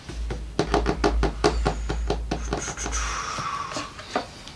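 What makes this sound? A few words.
coloured pencils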